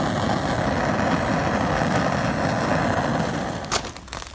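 Flames burning with a steady rushing noise and some crackle, fading and breaking up near the end. It is typical of an oil fire flaring.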